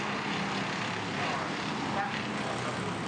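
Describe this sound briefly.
A pack of Pure Stock race cars running laps at racing speed on a short oval, their engines a steady, unbroken drone.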